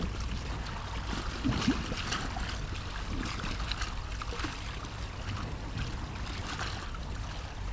North Sydney Wharf - Violent water lapping at the wharf
Recorded with a pair of DPA 4060s with Earthling Design custom preamps into an H6 handy recorder